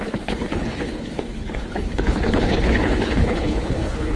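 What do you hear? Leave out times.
Mountain bike riding a dirt trail.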